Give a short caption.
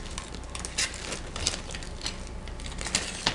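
Razor knife with a dull blade cutting clear plastic sheeting glued over a plastic critter keeper lid: irregular small crinkles, clicks and scrapes as the blade works along the edge and the film gives.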